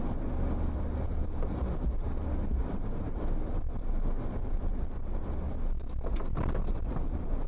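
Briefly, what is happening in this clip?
Car driving on a snow-covered track: a steady low engine and road drone, with wind buffeting the microphone and a few faint knocks.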